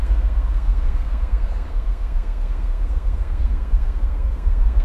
all the mornings of the ... - jan 15 2013 tue
Maribor, Slovenia, 15 January 2013